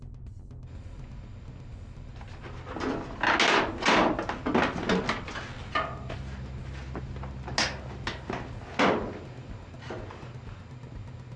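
Plasma TV's large perforated back cover being pulled loose, lifted off and set down. It gives a cluster of loud clattering knocks about three to five seconds in, then a few single knocks.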